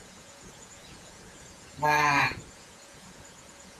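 A single drawn-out pitched vocal sound, rich in overtones and lasting a little over half a second, about two seconds in, with its pitch sinking slightly at the end; otherwise faint room noise.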